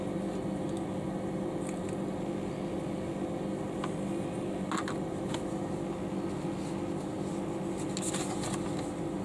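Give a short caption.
Plastic LEGO bricks clicking and clattering as they are handled and pressed together: scattered sharp clicks.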